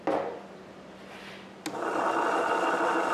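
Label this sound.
coil winder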